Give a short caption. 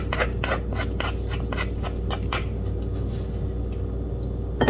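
Stiff semolina fufu being stirred in a glass bowl.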